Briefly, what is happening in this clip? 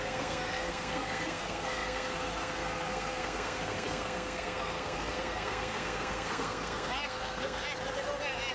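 Concrete pump and mixer truck running while concrete is pumped through the boom: steady engine rumble with a constant whine.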